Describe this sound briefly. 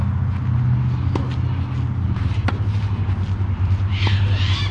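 Tennis balls struck by racket strings during a doubles rally.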